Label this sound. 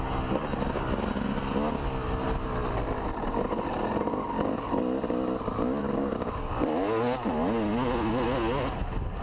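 dirt bike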